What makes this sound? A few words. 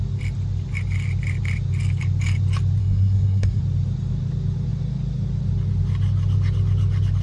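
dial indicator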